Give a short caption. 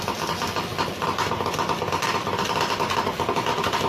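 Homemade vibration alarm motor running continuously: a small 5-volt DC motor spinning an off-centre counterweight of two lead balls in a 3D-printed holder. It gives a steady buzz with a fast, even rattle.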